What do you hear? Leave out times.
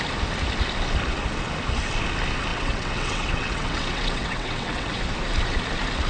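Steady wind and water noise: rippling water lapping against a small inflatable pontoon boat, with a low rumble of wind on the microphone.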